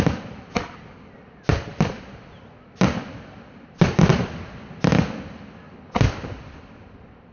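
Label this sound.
fireworks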